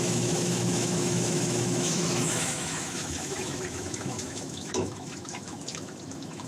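Hobart commercial dishwasher running its wash cycle: water spraying and splashing inside the machine, with a steady hum that stops about two and a half seconds in. A single sharp click about four and a half seconds in.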